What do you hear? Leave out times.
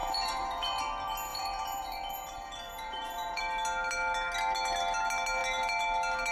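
Chimes ringing continuously as a soothing background track, many overlapping sustained tones.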